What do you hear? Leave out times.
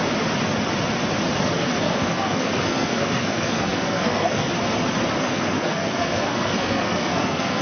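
Swollen, flooded river rushing: a loud, steady wash of water noise that does not let up.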